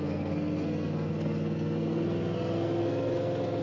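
Twin-turbo Ford F-150's engine pulling steadily at part throttle around 2,500–3,000 rpm while the truck drives slowly, heard from inside the cab: an even engine and exhaust note that holds its pitch.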